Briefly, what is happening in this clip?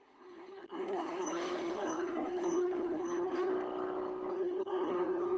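Milling machine with a boring head making a final boring cut into purpleheart wood.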